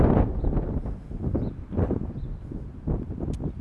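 Wind buffeting an outdoor action-camera microphone: an uneven low rumble, strongest in the first second, with a few faint clicks near the end.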